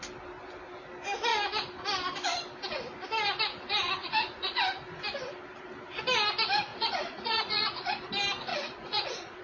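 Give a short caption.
A baby laughing hard in repeated bouts of short, high-pitched ha-ha pulses, with brief pauses between the bouts.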